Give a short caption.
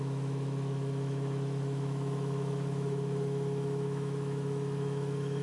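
Monopole pulse motor with an SSG-style trigger circuit running steadily at speed: a constant low hum with fainter higher tones above it.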